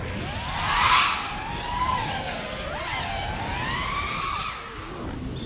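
FPV drone's T-Motor Pacer 2207.5 1950kv brushless motors whining in flight, the pitch sweeping up and down several times with the throttle. The whine is loudest about half a second in.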